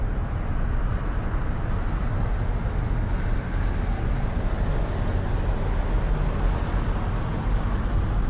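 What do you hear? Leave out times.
Steady low rumble of a car driving slowly along a city street, heard from inside the cabin: engine and tyre noise with no sharp events.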